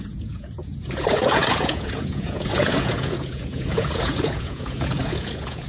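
A person wading into shallow flood water: splashing and sloshing as the legs push through the water, loudest about one and a half seconds in, then softer sloshing.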